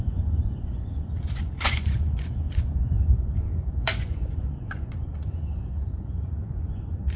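A series of sharp, irregular clicks or snaps, about seven in all, over a steady low background noise.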